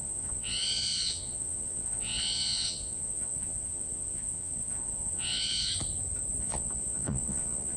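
An owl giving three short calls a second or more apart, each about half a second long with a slight rise and fall in pitch. Near the end come two sharp clicks, the second one louder.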